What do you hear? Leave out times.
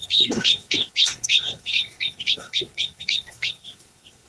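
Newly hatched chicken chicks peeping: a faint, quick run of short, high, falling chirps.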